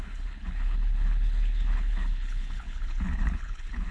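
Honda GC160 single-cylinder mud motor running steadily at speed, pushing a kayak with two people aboard, with the rush of water from its wake.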